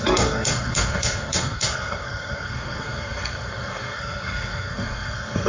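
Gas hob's spark igniter clicking rapidly, about three clicks a second, as the burner is lit; the clicking stops about two seconds in.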